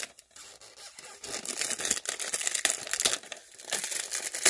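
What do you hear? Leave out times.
Plastic shrink wrap being slit with a knife and torn off a DVD case.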